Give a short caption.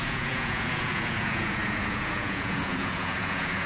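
Steady rumbling drone of an airplane passing overhead, slowly growing louder.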